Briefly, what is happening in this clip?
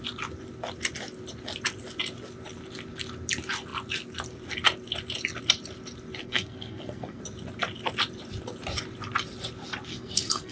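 Close-miked eating sounds: wet chewing and lip smacks from a mouthful of rice and spicy chicken liver and gizzard curry, with fingers squishing through curry-soaked rice. Many small irregular clicks and smacks throughout.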